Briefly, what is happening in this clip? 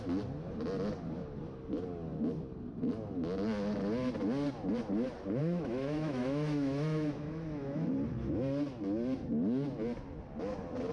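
Off-road racing dirt bike engine revving hard and rising and falling in pitch over and over as the rider works the throttle and gears, with short knocks and clatter in between.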